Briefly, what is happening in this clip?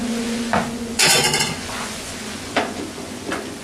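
Gas stove burner being lit.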